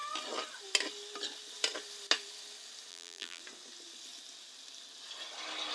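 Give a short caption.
A spatula scraping and knocking against a frying pan as diced onions sauté in oil with a light sizzle.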